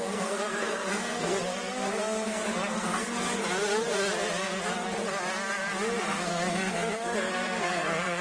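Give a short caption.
A pack of 125 cc two-stroke motocross bikes racing past, their engines revving and shifting, with many engine notes overlapping and rising and falling.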